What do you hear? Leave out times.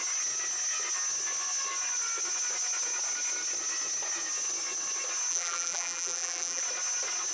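Loud, steady hiss with a constant high-pitched whine running through it, as from an amplified sound system or recording noise, with faint scattered tones underneath.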